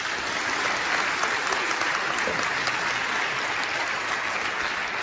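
An audience applauding, building up at the start and then holding steady.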